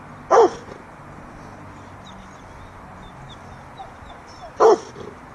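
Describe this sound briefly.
Dog barking at a deer through a fence.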